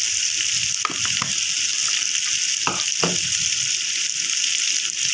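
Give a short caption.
Onion-tomato masala frying in hot oil in a pot, a steady sizzling hiss, with freshly added ground red chilli on top.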